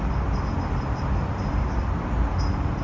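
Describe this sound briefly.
Steady rumble of dense, slow-moving car traffic on a multi-lane urban expressway: engines and tyres blending into one continuous low noise.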